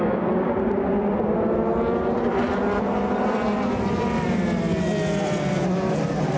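A pack of JAF-F4 formula racing cars accelerating hard off the race start, several engines at high revs overlapping, their pitches rising and shifting against one another as the field runs into the first corners.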